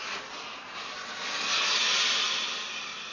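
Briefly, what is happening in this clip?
Tefal Express Anti Calc steam generator iron sliding over fabric.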